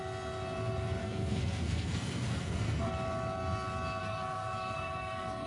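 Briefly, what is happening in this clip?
Horn of a Siemens ER20 Hercules diesel-electric locomotive hauling a freight train.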